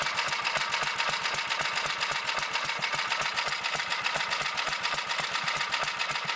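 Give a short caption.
4 hp Tecumseh snowblower engine on a minibike idling at a steady beat.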